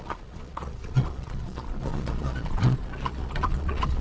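A carriage horse's hooves clip-clopping on the road as it pulls the carriage, a string of irregular knocks over the low rumble of the moving cart.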